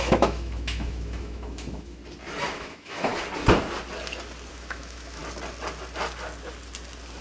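Slices of egg- and milk-dipped bread frying in butter and coconut oil, a light sizzle, with scattered clicks of kitchen handling and one sharp knock about three and a half seconds in.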